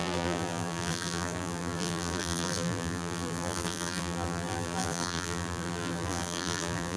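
Boiling milky tea being ladled up and poured back from a height into a steel saucepan, splashing into the pan in repeated pours a little over a second apart. The loudest one comes just after the start.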